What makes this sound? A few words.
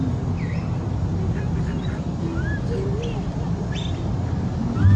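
chirps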